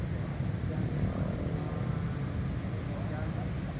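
A steady, uneven low rumble of outdoor noise, with faint distant voices in the second half.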